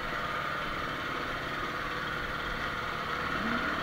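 Air compressor running steadily with an even hum.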